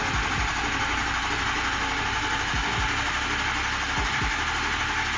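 Ford 6.0L Power Stroke V8 diesel being cranked on the starter, turning over steadily without firing. The no-start comes from injection control pressure staying around 300 psi, short of the 500 psi needed to fire the injectors, which the mechanic takes for a leak in the high-pressure oil system.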